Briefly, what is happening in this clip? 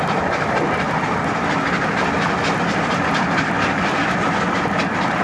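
Bulleid West Country class steam locomotive running at speed with its train: a steady rushing noise of the engine and coaches on the rails.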